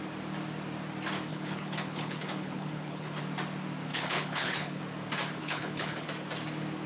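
A string of sharp metallic clicks and taps from a screwdriver and hand tools working on a VW engine, thickest around the middle, over a steady low hum.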